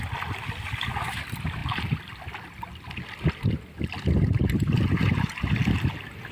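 Wind buffeting the microphone in uneven gusts, surging from about four seconds in, over light splashing of shallow sea water around a wader's legs.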